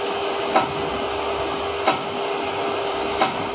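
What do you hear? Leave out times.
CNC oxy-fuel cutting torch cutting through thick steel plate: a steady hiss of the cutting jet over a steady hum.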